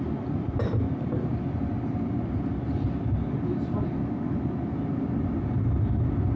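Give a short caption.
Steady low rumble of room noise in a yakiniku restaurant, with faint voices in the background.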